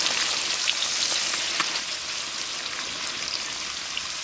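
Sliced onions deep-frying in a kadai of hot oil: a steady sizzle with scattered fine crackles and pops, easing a little about one and a half seconds in. The onions are being fried toward a full brown colour.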